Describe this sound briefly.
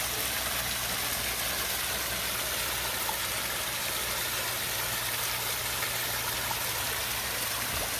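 Water from a small garden waterfall running and splashing over rocks into a shallow pebble stream, a steady rushing sound.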